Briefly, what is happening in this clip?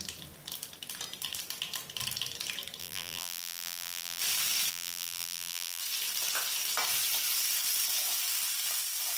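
Hot oil sizzling in a nonstick kadai, first lightly with a tempering of dried red chillies and dal and clicks of a spatula.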